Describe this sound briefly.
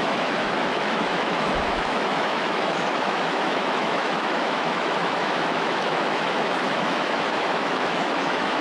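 Steady rush of a small creek's water running over rocks.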